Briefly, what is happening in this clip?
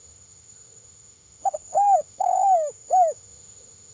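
Spotted dove cooing.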